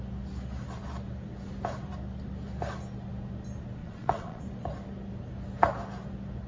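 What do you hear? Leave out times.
Broad cleaver-style knife slicing sausages into rounds, its blade tapping down onto a plastic cutting board.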